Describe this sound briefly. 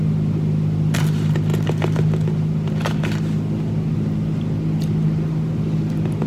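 Steady low machine hum in the room, several even tones held without change. A few faint clicks and scrapes come through it as a spoon works spread out of a small metal can.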